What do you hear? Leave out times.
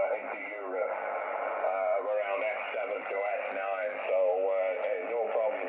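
Single-sideband amateur radio voices on the 40 m band, received by a Yaesu FT-818 and played through a small Bluetooth speaker: thin, narrow-band speech over steady background hiss. At times the voices slide in pitch as the radio is retuned across the band.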